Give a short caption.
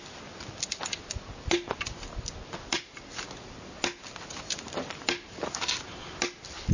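Blade chopping green bamboo.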